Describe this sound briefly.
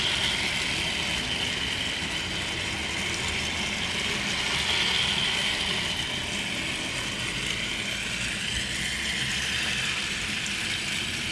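Capsule Plarail Hankyu 9000 series toy motor cars running on plastic track: their small motors and gears whir steadily, with a high whine that wavers a little as the trains circle.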